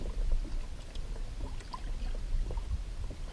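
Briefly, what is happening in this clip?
Low, steady rumble of wind and water around a sit-on kayak on open sea.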